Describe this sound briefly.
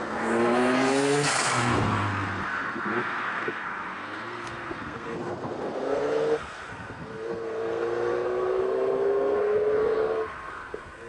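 Peugeot 205 with a 2.0 8-valve turbo engine accelerating hard toward and past.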